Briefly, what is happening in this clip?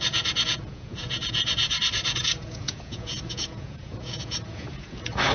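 Sanding stick rubbing back and forth on the plastic of a scale model aircraft, in two runs of quick strokes, with a single sharp knock later on.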